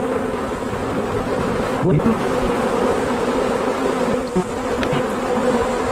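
Steady hum of a honey bee swarm, thousands of bees flying and crawling around a freshly dropped cluster as they are hived. A brief louder sound comes about two seconds in.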